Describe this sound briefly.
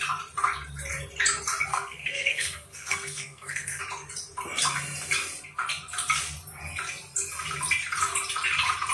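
Toilet tank refilling through its fill valve after the supply was opened: faint, continuous trickling and splashing of water into the tank.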